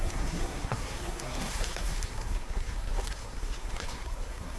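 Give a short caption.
Low steady wind rumble on the microphone, with faint scattered rustles and small clicks as the angler handles a carp on the ground.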